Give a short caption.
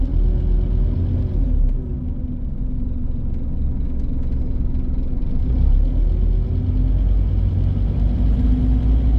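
Scania N230 bus's five-cylinder diesel engine running under way, heard from inside the bus, with a deep rumble and an engine note that rises and falls as the bus speeds up and eases off.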